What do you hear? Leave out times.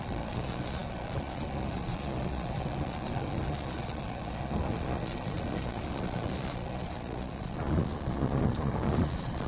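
Eurocopter AS355 Twinstar twin-turbine helicopter running on the ground with a steady high turbine whine under the rotor noise.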